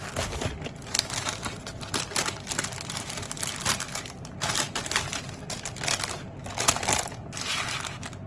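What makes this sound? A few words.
paper bag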